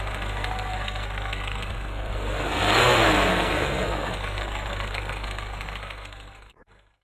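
Diesel engine idling, then given a full-throttle free-acceleration burst about two and a half seconds in that revs up and falls back to idle: one of the full-load acceleration cycles of a smoke opacity test. The engine sound fades and cuts off suddenly just before the end.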